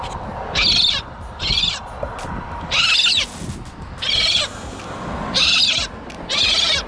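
A gull caught on a fishing line, calling again and again in short high calls, roughly one a second.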